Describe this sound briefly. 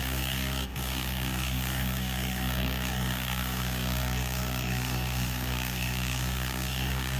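Two tractor diesel engines, a John Deere 5210 and a red tractor, running hard under full load in a tug-of-war pull, with a steady low engine drone.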